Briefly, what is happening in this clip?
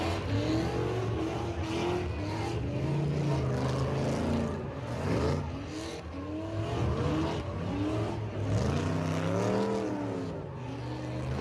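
Drift car's engine revving hard.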